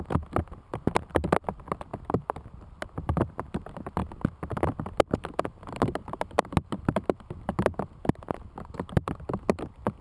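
Hail and rain pelting a plastic bag wrapped around the camera: a loud, dense, irregular patter of sharp hits.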